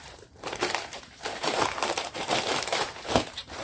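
Crinkling and rustling as a diamond painting canvas and its packaging are handled and folded, a run of quick, irregular crackles.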